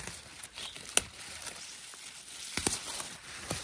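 Wild garlic (ramsons) leaves rustling and stems snapping as they are picked by hand at ground level: a faint rustle with several sharp snaps, the loudest a little over a second in.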